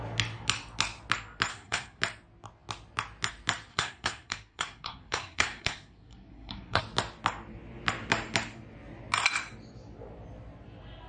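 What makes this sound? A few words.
hammer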